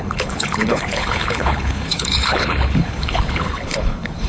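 A hooked trout splashing at the water's surface close to the bank as it is reeled in, with a run of short sharp splashes and clicks. A low steady rumble of wind on the microphone runs underneath.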